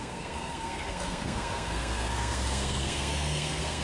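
A road vehicle driving past on a city street: a low engine rumble that swells about halfway through and eases near the end, over steady traffic noise.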